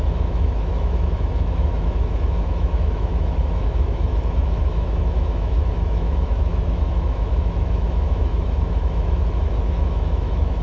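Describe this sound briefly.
Scania N230UD double-decker bus's five-cylinder diesel engine idling steadily, heard inside the bus on the upper deck.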